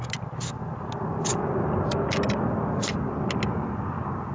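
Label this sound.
air rifle parts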